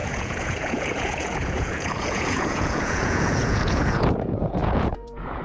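Loud, dense rushing and churning of seawater over a GoPro housing as the camera is tossed in the surf. The sound changes abruptly about four seconds in and dips briefly near the end.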